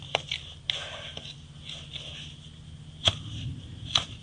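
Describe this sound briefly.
Hoof knife paring the sole and frog of a horse's bare hoof, still hard horn: a string of short, crisp scraping cuts, about nine in all.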